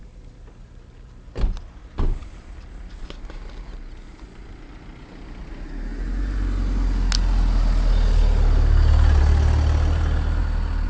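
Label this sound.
car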